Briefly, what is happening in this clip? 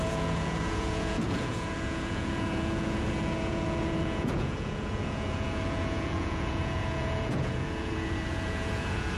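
Concrete boom pump truck running and pumping concrete, its engine and hydraulics droning steadily.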